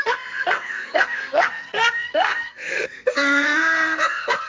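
A person laughing in a quick run of short, rising bursts, about two or three a second, then a longer drawn-out laugh about three and a half seconds in.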